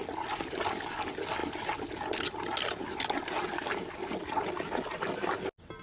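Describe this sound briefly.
Wooden stirring stick sloshing through thin sorghum porridge in a three-legged cast-iron pot, with quick repeated strokes.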